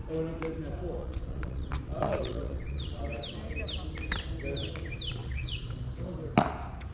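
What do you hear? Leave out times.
Pickleball paddles striking a hard plastic pickleball in doubles rallies.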